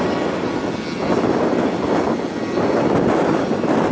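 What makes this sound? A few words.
forage harvester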